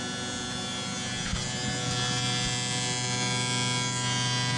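Benchtop fuel injector tester-cleaner running, its pump and pulsing injectors making a steady electric buzz as fuel sprays into the graduated glass cylinders. There is a single click about one and a half seconds in, and the buzz grows louder about two seconds in.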